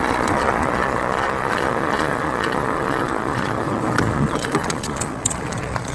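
Bicycle rolling fast on asphalt: a steady rush of tyre and wind noise that eases off near the end as it slows, with scattered sharp clicks and rattles in the last few seconds.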